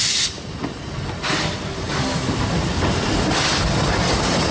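Steam locomotive running, with a few bursts of steam hiss over a low rumble of the train that grows louder toward the end.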